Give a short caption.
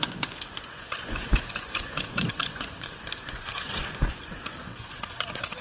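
Paintball field sounds over wind noise: distant players shouting, and scattered sharp pops of paintball markers firing and balls striking.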